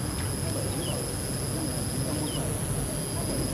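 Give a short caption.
Insects trilling in the flooded, overgrown vegetation: a steady thin high whine.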